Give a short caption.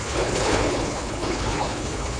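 Corded electric rotary polisher running steadily, its buffing pad working over a car's painted hood, heard as a continuous low machine hum.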